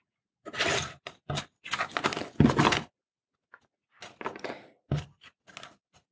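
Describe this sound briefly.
Black plastic carrier tape of surface-mount LEDs being handled and uncoiled from its reel, crackling and rustling in irregular short bursts.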